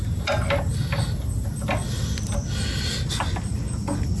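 A few scattered light clicks and taps of an adjustable wrench being handled against the pump and frame, over a steady low hum.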